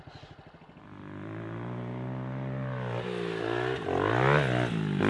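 Mini dirt bike engine running, growing louder and rising slowly in pitch from about half a second in, then revving up and down twice near the end as the rider takes a jump.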